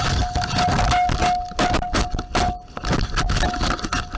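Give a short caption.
An animal nosing and pushing at a trail camera: dense scraping, rubbing and knocking of fur and muzzle against the camera housing and its microphone, with a thin high tone coming and going underneath.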